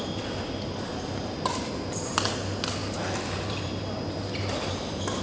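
Badminton rackets striking a shuttlecock during a doubles rally: a few sharp hits, most of them close together around the middle, over a steady low hum.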